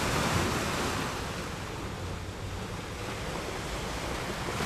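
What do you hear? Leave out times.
Waves breaking on a rocky beach.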